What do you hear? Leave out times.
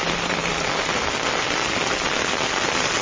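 Steady rain falling on a concrete lane and the surrounding fields and crops, an even, unbroken hiss of many drops.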